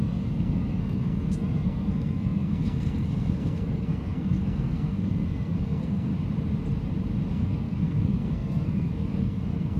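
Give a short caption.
Cabin noise of an Airbus A320-211 on final approach: a steady low rumble of the CFM56 engines and the airflow.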